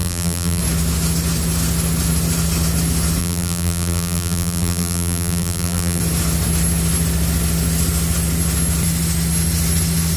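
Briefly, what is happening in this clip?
High-speed passenger ferry's engines running at cruising speed, heard on board as a loud, constant low drone that does not change.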